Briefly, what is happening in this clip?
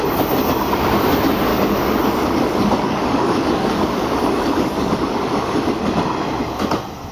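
A 381 series limited-express electric train passes at speed on the track beside the platform.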